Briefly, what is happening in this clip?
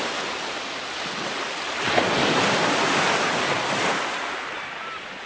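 Ocean surf.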